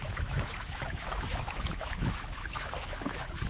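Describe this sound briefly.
Water splashing and lapping around an inflatable kayak as it is paddled along, in small irregular splashes, with wind rumbling on the microphone.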